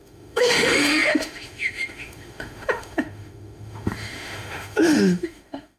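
Short bursts of laughter, loudest about half a second in and again near five seconds, with short squeaky sounds between them, over a faint low hum.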